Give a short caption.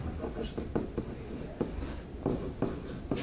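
Stylus tapping and scraping on a pen tablet while handwriting.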